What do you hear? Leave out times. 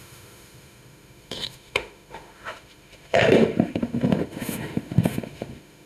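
Kitchen handling sounds: a few light clicks.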